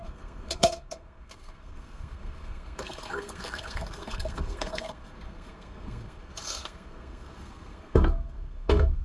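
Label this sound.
pouring water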